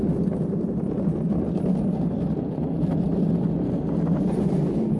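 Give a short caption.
Wheels of a gravity luge cart rolling fast down a paved track, a loud steady rumble.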